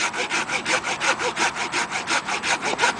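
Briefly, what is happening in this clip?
Small ParkSide garden hand saw, its teeth freshly set, sawing through a green cherry branch with rapid, even back-and-forth strokes, cutting steadily without binding.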